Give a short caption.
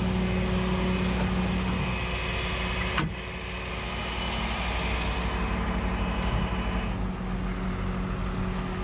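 Flatbed tow truck's engine running steadily.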